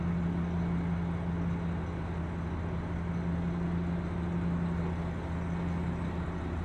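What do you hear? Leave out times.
KiHa 261 series diesel railcar idling while standing at the platform.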